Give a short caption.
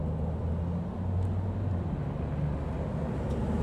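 A passing road vehicle's engine hum with tyre and road noise, growing louder as it approaches.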